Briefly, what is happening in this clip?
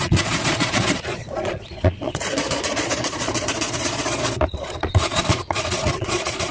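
Wire brush scrubbing rust off a steel sickle blade in quick, continuous back-and-forth strokes.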